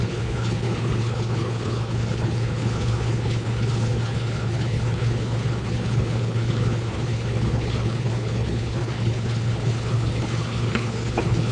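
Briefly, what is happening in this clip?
Shrimp and vegetables stir-frying in a frying pan with a faint sizzle, and a few light taps of a wooden spatula against the pan, over a loud steady low machine hum.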